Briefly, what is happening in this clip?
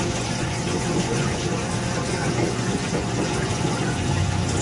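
Reef aquarium circulation running: a steady rush of moving water under a constant pump hum.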